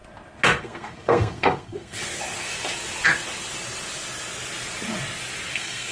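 A few knocks as a glass container is handled over a toilet bowl, then from about two seconds in a steady watery hiss as liquid is poured into the bowl.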